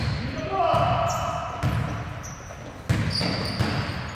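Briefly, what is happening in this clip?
A basketball being dribbled on a hardwood gym floor, with repeated bounces, and sneakers squeaking as players move. Players shout and call out in short bursts. Everything echoes in the large gym.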